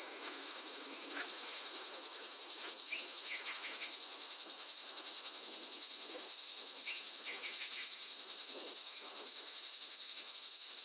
Soundscapes > Nature
Cicadas - Cigales - South of France 2
Cicadas recorded in South of France, near Montpellier